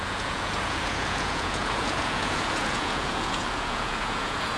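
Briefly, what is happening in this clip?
A touring motorcycle rides past close by.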